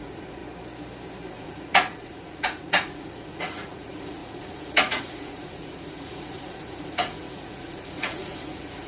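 A utensil stirring food in a skillet on the stove, knocking sharply against the pan about eight times at irregular intervals, the loudest clacks about two and five seconds in, over a low steady frying sizzle.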